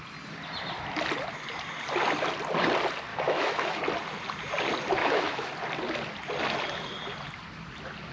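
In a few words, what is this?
water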